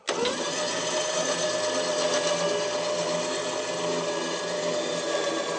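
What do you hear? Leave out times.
An engine running steadily at a constant speed.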